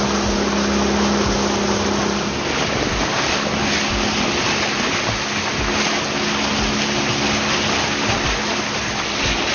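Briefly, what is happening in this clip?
Small fishing boat's motor running steadily under way, with water rushing past the hull and wind buffeting the microphone.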